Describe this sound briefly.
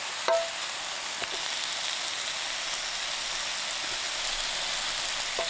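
Meat sizzling in a ridged grill pan over a campfire: a steady high hiss with a few small pops.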